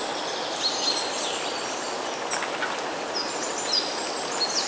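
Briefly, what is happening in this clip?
Small songbirds chirping and whistling in woodland.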